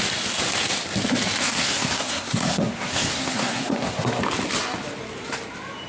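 Bubble-wrap plastic packaging crinkling and rustling as it is handled and pulled open, with several knocks; the sharpest comes a little under three seconds in.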